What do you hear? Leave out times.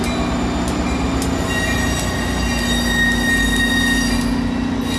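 Diesel-hauled passenger train passing slowly: the steady hum of a GP40-3H diesel locomotive's engine and the rolling of the coaches.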